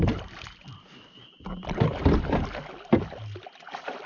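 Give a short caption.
A hooked fish thrashing and splashing at the lake surface on a fly line.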